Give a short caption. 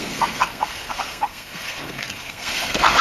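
Chickens clucking and squawking, alarmed by plastic greenhouse sheeting being dragged over the hoops, mixed with the sheeting's rustle.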